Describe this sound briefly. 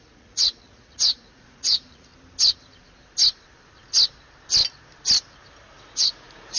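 Eurasian tree sparrow fledgling begging.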